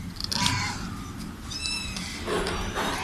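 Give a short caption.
Month-old kittens mewing: several short, high-pitched mews.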